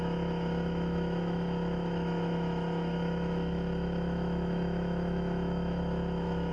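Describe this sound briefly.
Blade 400 electric RC helicopter's motor and rotor running with a steady whine, heard from a camera mounted on the helicopter.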